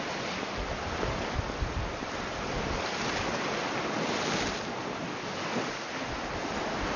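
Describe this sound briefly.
Sea surf breaking and washing over the rocks, a continuous rushing wash that swells and falls with each wave.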